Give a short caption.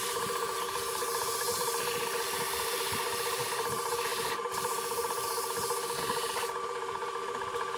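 Wood lathe motor running with a steady hum while hand-held sandpaper rubs against the spinning wooden candy box, a dry sanding hiss that drops out briefly several times as the paper is lifted and pressed again.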